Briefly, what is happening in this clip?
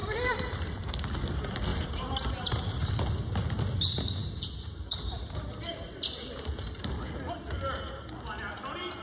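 A basketball bouncing repeatedly on a hardwood gym floor during play, with short high squeaks of sneakers on the court and indistinct calls from players and onlookers.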